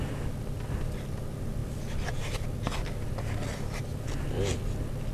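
Plastic fork scraping and clicking against food in a foam takeout container, in short scratches, over a steady low rumble.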